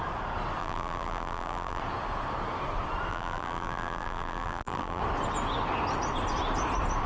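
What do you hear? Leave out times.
Steady distant traffic and rail noise.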